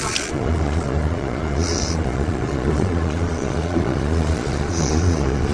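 Subway train running, heard from inside the carriage: a steady low rumble.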